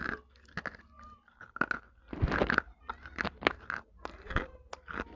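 Broken clay pot shards being bitten and chewed, a run of sharp, irregular crunches and crackles.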